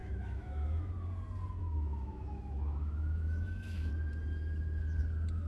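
A wailing siren: its pitch falls slowly, sweeps back up about two and a half seconds in, then falls slowly again, over a steady low rumble.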